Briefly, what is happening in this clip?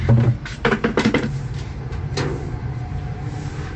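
Knocks and rattles of a food kiosk's hinged front serving panel being pushed up and opened, a handful of separate clatters over a steady low hum.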